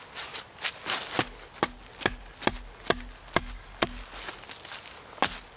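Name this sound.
hatchet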